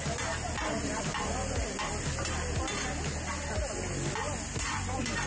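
Steel ladle scraping and clinking against a large flat iron griddle (tawa) while chopped onion, tomato and peppers are stirred and tossed, with about ten sharp clinks at irregular intervals. A light sizzle of the vegetables frying runs under it.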